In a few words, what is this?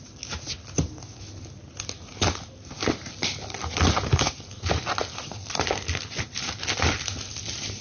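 plastic wrap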